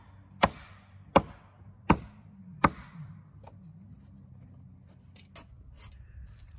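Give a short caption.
Wood being chopped with a blade.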